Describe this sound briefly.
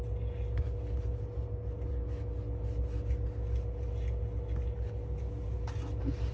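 Fingertips rubbing and pressing washi tape down onto a paper notebook page, with faint scrapes and taps.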